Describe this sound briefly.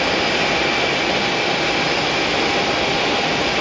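Jet engines of an Airbus A320-family airliner running steadily as it rolls along the ground: a continuous rumble with two steady whining tones held over it.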